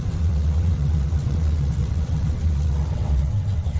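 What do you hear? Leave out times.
Old car's engine idling, heard from inside the cabin, with a knock that the owner thinks could be a loose exhaust.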